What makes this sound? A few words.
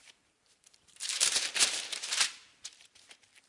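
baking paper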